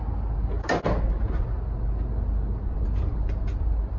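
The aluminium hood of a Mazda Miata (NA) being opened: a sharp metal clunk about a second in as the safety catch is released and the hood lifts, then a few light clicks near the end as the prop rod is set, over a steady low rumble.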